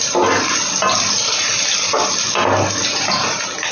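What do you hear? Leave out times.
A spoon clinks against a steel bowl a few times.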